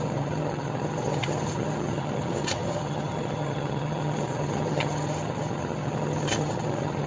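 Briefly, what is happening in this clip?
Steady mechanical hum of a running motor, such as a fan or appliance, with a few sharp light clicks and taps scattered through.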